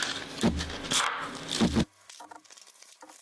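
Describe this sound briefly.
Hand sanding with 80-grit sandpaper, rubbing over an end-grain hardwood cutting board to take out knife marks.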